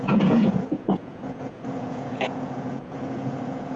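A brief muffled voice, then a steady low machine-like hum with a single click about two and a half seconds in.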